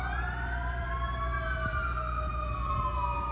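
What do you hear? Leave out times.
Sirens of several fire department vehicles wailing at once, their overlapping tones rising and falling, over a steady low rumble.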